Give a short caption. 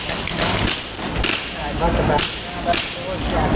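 Airsoft pistol firing single shots.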